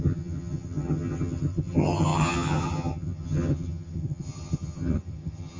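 Freshly shot jake wild turkey flapping its wings on the leaf-covered ground in its death throes, with a louder burst about two seconds in. Heavy breathing and wind rumble on the microphone run underneath.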